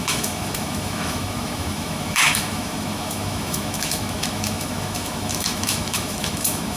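Scattered light clicks and taps from a kitten playing with a string toy on a tile floor, one sharper click about two seconds in and a quick run of lighter ones near the end, over a faint steady room hum.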